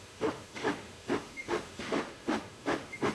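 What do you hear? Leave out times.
Steam locomotive working a train.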